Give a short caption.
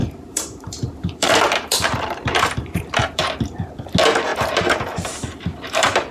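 Crab cluster shells being cracked and snapped apart by hand and the meat picked out and eaten: irregular sharp cracks and clicks throughout, with eating sounds in between.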